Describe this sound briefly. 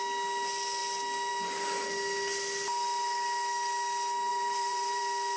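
High-frequency spindle of a DATRON M8Cube CNC milling machine running at constant speed with a steady high whine, while a fine engraving cutter engraves lettering into an aluminium panel. A hiss from the cutting breaks off and starts again many times as the tool moves between strokes.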